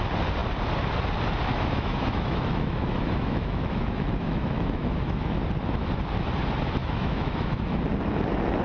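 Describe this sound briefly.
Wind buffeting an action camera's microphone in paraglider flight: a loud, steady rumbling rush.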